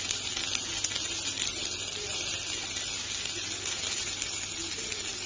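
Paneer tikka skewers sizzling in ghee in a frying pan, a steady hiss with small crackles.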